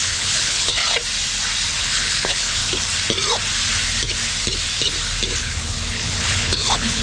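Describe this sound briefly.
Sliced beef and minced garlic sizzling in a hot wok.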